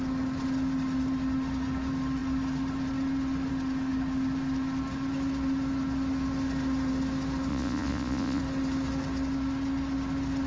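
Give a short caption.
Steady engine noise heard inside the cab of a Tatra Phoenix 460 6x6 truck driving slowly beside a working forage harvester. A strong hum holds one pitch, with fainter steady tones above it and no change in engine speed.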